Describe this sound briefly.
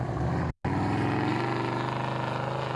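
Modified Toyota LandCruiser 79 series engine pulling hard under load in third gear low range as the four-wheel drive powers up a soft sand dune out of a sand bowl.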